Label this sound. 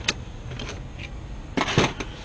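mortise lock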